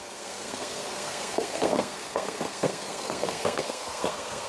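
Minced beef sizzling in a frying pan over a gas burner: a steady frying hiss with scattered crackles and light clicks.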